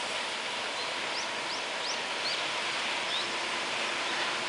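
Steady rushing noise of an approaching container freight train hauled by a JR Freight EF200 electric locomotive, with a faint steady whine. A small bird gives a run of five or six short rising chirps in the first few seconds.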